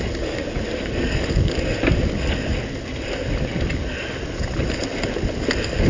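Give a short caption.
Mountain bike ridden fast down a dirt singletrack: continuous low rumble of tyres over the trail and wind on the microphone, with a couple of light clicks or rattles from the bike.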